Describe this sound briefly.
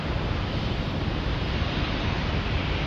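Steady rushing wind noise on the microphone, an even hiss with no distinct events.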